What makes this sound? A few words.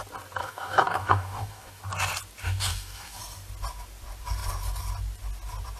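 rustling leaves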